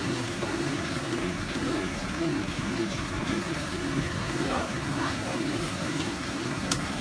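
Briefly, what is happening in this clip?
Zucchini and bean sprouts frying in a wok.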